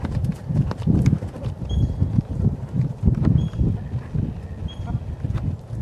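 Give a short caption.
A horse cantering on arena sand, its hoofbeats thudding stride after stride, with a short high squeak repeating at a steady rhythm.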